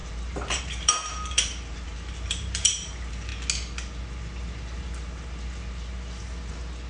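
Metal kitchen utensils clicking and clinking against a pan a handful of times in the first four seconds, over a faint steady sizzle of guanciale frying in olive oil.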